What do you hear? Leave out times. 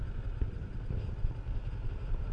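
Kawasaki Ninja 500R's parallel-twin engine idling steadily.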